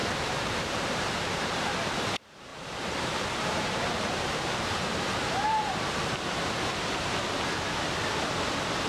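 Large waterfall cascading over rock ledges, a steady, dense rush of falling water. The sound cuts out abruptly about two and a half seconds in and swells back over a second, and dips again near the end.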